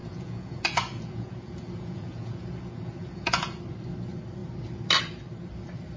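Metal spoon clinking against a stainless steel pot and glass baking dish as béchamel sauce is scooped out and spread: two quick clinks about a second in, then single ones at about three and a half and five seconds, over a steady low hum.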